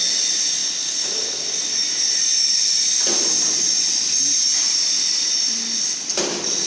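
A steady, loud, high-pitched hiss of workshop background noise, with two brief fainter sounds about three seconds in and near the end.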